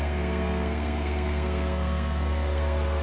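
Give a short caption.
Yanmar ViO50 mini excavator's diesel engine running steadily under load while it digs, the pitch of its hydraulics shifting as the arm and bucket move.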